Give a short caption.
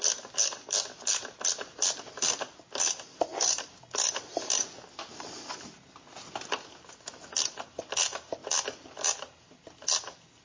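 Hand ratchet with a 1/4-inch socket clicking as it tightens a throttle body hose clamp.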